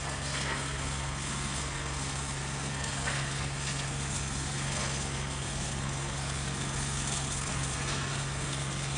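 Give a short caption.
Haulotte H21TX boom lift's diesel engine running steadily while the boom is worked.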